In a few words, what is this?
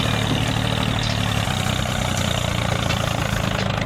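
tractor engine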